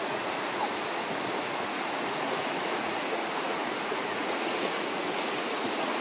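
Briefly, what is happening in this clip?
Small lake waves breaking and washing up on a sandy shore.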